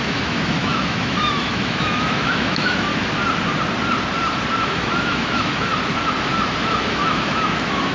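Steady hiss of outdoor ambience, with a faint run of short, evenly repeated chirps through most of it and a single sharp click about three seconds in.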